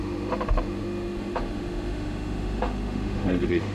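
Steady electrical hum made of several low fixed tones, from the fish room's running equipment, with a few faint short clicks over it.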